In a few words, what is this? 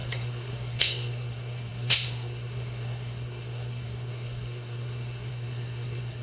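pistol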